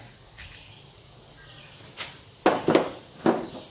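Small clicks and handling noises as pliers and hands work the nut, washers and rubber grommet off an outboard's fuel filter mounting bracket. A few faint clicks come first, then a cluster of louder knocks about three seconds in.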